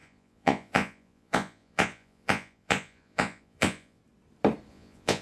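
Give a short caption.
Claw hammer tapping glued 1/4-inch wooden dowel pegs flush into drilled-out hinge screw holes in a wooden door jamb.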